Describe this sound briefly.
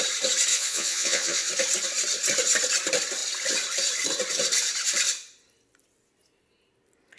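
Metal mixer beater stirred by hand through warm water in a stainless steel bowl, rapid scraping and sloshing strokes against the metal, dissolving sugar and salt.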